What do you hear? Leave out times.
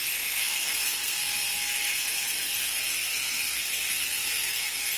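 Novatec D042SB rear hub's three-pawl freehub ratcheting as the rear wheel coasts after a spin. The clicks run together into a steady buzz that slowly drops in pitch as the wheel slows. The hub has about 400 km of use.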